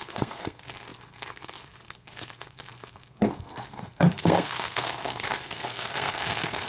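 Clear plastic poly bag crinkling as it is handled and pulled open, with light scattered rustles at first, then two sharp loud snaps about three and four seconds in, followed by steady dense crinkling.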